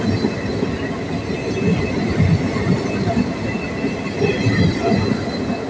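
Passenger train coaches rolling past close alongside, heard from a coach doorway: the wheels rumble with uneven knocks, and a steady high-pitched squeal runs over them.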